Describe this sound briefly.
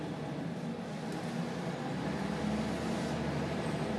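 Inside the cabin of a Wright Solar-bodied Scania single-decker bus on the move: the rear Scania diesel engine runs steadily under the general road and body rumble.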